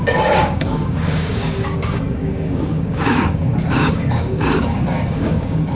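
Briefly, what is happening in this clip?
Thick ramen noodles being slurped.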